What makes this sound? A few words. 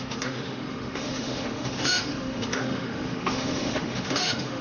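packing machine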